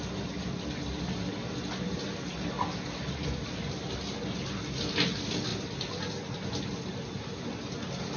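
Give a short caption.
Shower running: a steady hiss of spraying water.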